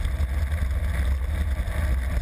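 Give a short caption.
Wind buffeting a handlebar-mounted camera's microphone as a road bike descends at high speed: a loud, steady low rumble with a thin rush of air and tyre noise above it.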